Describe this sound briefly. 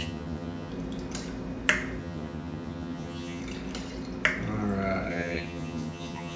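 White wine trickling and dribbling into a glass from a Coravin needle-through-cork pourer, with a few sharp clicks as the device is worked.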